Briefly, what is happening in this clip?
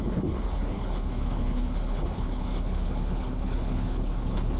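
Volvo A35 articulated dump truck running loaded with clay, its diesel engine and drivetrain heard from the dump body.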